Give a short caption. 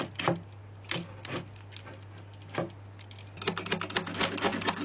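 A knife blade scraping and cutting along the edge of a wooden bow stave, trimming off overhanging fibreglass mesh tape in a long run of rapid crackly ticks and scratches.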